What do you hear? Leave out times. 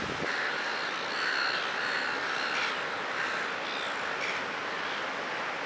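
Steady rushing wash of surf and breaking waves.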